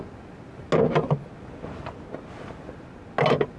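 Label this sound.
pot lid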